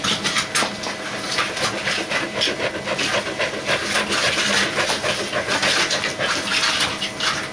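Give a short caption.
Border Collie dam panting softly while her two-week-old puppies nurse.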